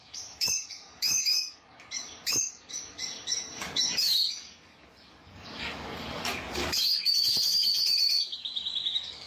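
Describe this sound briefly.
Lovebirds chirping: quick, shrill, high-pitched calls from several birds in dense, overlapping runs.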